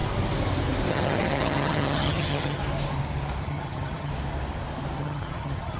Sanjo Ohashi - Sanjo Ohashi - No Ceremony
When I pressed stop on my recorder for the last time nothing special happened. I’m not sure what I was expecting to happen, but I felt like I had just finished something significant and there was no one to congratulate or celebrate with me; All the passers-by carried on as normal and pay no attention to me, and I still had to find a place to sleep that night. This reminded me of why I decided to walk and record the Tōkaidō in the first place: over the years this historic road is disappearing in chunks, and when these chunks vanish they do so suddenly and without any ceremony – just paved over as if what was being covered never meant anything at all.